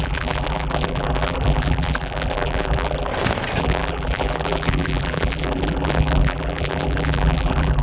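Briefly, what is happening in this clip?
Jeep driving on a rocky gravel trail: a steady crackle of tyres on loose stone over the low hum of the engine.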